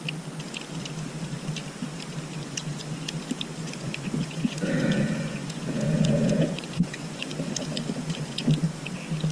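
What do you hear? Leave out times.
Underwater ambience on a shallow coral reef, heard by a submerged camera.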